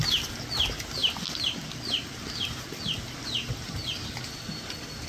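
Baby chicks peeping: a steady string of short, high, falling peeps, about two a second. A single sharp click about one and a half seconds in.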